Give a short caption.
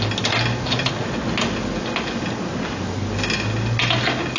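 Small metal parts of a BodyFloat Kinekt suspension seatpost's linkage clicking and tapping as they are handled and fitted by hand.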